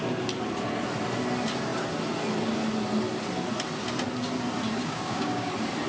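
Busy food-hall ambience: a steady hum of ventilation and background noise with indistinct distant voices and a few light clinks.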